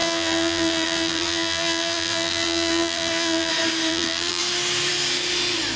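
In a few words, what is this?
sander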